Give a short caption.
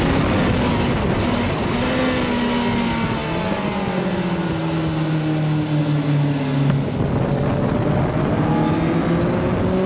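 Onboard sound of a sport motorcycle's engine at speed on a race track: the engine note climbs under acceleration and drops off repeatedly, with short breaks at the gear changes, over a steady rush of wind.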